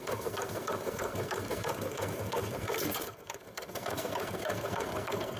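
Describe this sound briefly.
A 1-3/4 HP Dazzle Patch single-cylinder stationary gas engine running: a fast, even clacking from its moving parts.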